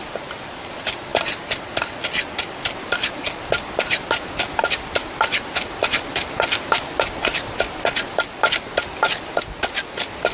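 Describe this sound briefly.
Wooden pestle pounding chili paste in a clay mortar.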